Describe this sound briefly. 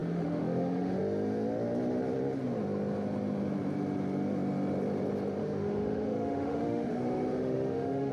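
Bajaj Pulsar RS200's single-cylinder engine under way, its note climbing and falling with the throttle.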